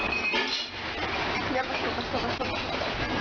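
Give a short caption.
Continuous rumble of a house shaking in a strong earthquake, with dense rattling and clinking of furniture, dishes and fittings.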